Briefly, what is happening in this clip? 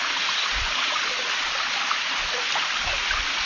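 Small forest stream flowing steadily.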